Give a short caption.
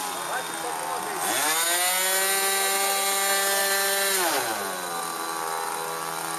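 Methanol-fuelled glow engine of an RC model airplane, held nose-up, revving up to a steady high-pitched full-throttle run.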